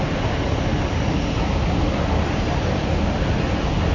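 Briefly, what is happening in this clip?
Long subway escalator running downward with a rider on it: a steady low mechanical rumble from its steps and drive.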